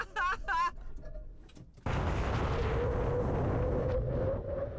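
A woman laughing and shrieking. About two seconds in, a sudden loud rush of wind buffeting and road noise begins at a camera mounted by the wheel, with the BFGoodrich all-terrain tire rolling on asphalt and a steady hum from the tire. The rush fades over the following two seconds.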